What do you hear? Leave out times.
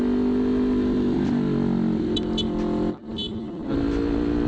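Sport motorcycle with an aftermarket SC Project race exhaust, running loud while being ridden, its pitch rising and falling with throttle and gear changes.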